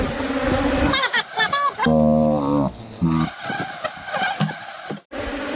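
Dense buzzing of a swarm of Africanized ('killer') honeybees flying close around the microphone, a stirred-up, defensive colony. About a second in, the buzzing gives way to a man's wordless voice and a quieter stretch with small knocks. The buzzing comes back after an abrupt cut near the end.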